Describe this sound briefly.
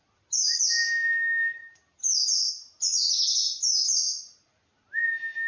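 Pleci (white-eyes, Zosterops) singing.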